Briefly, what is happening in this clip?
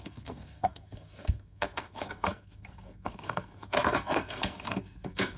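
A VHS cassette being pushed into a plastic clamshell case and the case handled shut.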